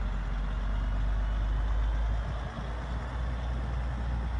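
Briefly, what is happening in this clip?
Radio-controlled model construction trucks running: a steady low rumble, with a faint motor whine that slowly rises and falls in pitch.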